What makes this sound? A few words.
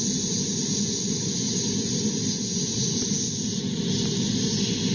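airbrush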